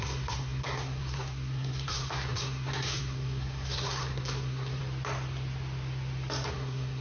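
Steel spoon stirring and scraping thick masala paste in a metal kadhai, with irregular clinks of the spoon against the pan, over a steady low hum.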